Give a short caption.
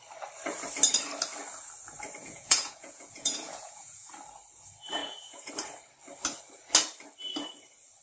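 Cashew-shaped maida dough pieces deep-frying in hot oil in a metal kadhai, sizzling steadily, while a perforated metal skimmer stirs them, clinking and scraping against the pan in irregular sharp knocks.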